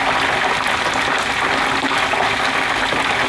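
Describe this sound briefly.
Battered boneless chicken pieces deep-frying in hot oil.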